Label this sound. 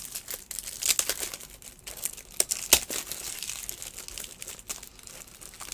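plastic wrapper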